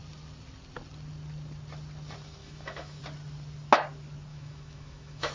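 Metal kitchen tongs clicking and tapping against a tray and a wire grill grate as chicken wings are laid over a charcoal fire, with one sharp clack about three and a half seconds in and a brief hiss near the end. A low steady hum sits underneath.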